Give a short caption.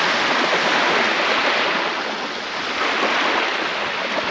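Baltic Sea waves breaking and washing up on the beach.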